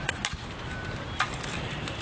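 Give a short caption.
Small fire crackling in a clay bucket stove, with about a dozen sharp cracks and knocks spread irregularly as the fuel is handled.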